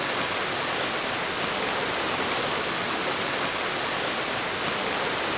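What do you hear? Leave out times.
Loud, steady rush of water from a waterfall and stream.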